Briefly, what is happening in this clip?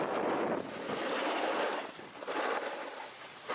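Snowboard or ski edges scraping and carving over packed, groomed snow, with wind rushing over the microphone.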